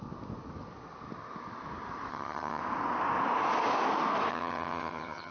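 A car driving past at speed. Its tyre and engine noise swells to a peak about three and a half seconds in, then fades away. Near the end comes a quick run of high chirps.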